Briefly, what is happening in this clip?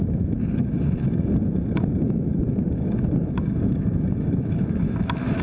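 Steady wind rumble on the microphone of a camera riding on a moving folding bike, mixed with road rumble from the tyres on concrete, with scattered light clicks and rattles.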